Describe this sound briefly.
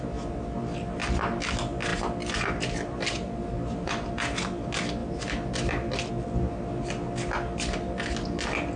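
A deck of large cards being shuffled overhand by hand: a run of quick papery flicks and slaps in uneven clusters, over a faint steady hum.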